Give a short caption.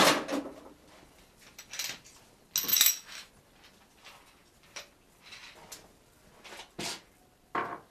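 Metal hand tools and small steel parts clinking and clattering as they are picked up and set down on a workbench, a few knocks ringing briefly.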